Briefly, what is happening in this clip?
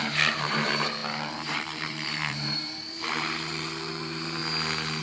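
Radio-controlled helicopter flying aerobatics: the rotor and drivetrain whine swoops up and down in pitch as it flips and rolls.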